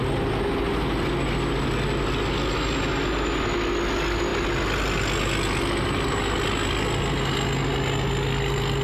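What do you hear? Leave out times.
Rice combine harvester running steadily while it cuts rice, a continuous engine hum with a thin high whine over it.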